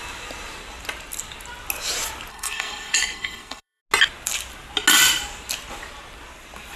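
A metal spoon and fork clinking and scraping on a plate of rice and chicken as she eats, with scattered clicks and the loudest clatter about five seconds in.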